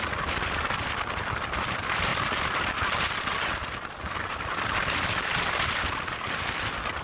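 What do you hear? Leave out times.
Steady rushing noise of a motorcycle on the move: wind and road noise.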